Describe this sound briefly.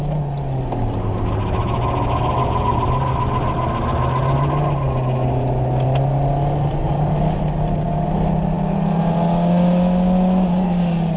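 Renault Twingo engine heard from inside the cabin at track pace.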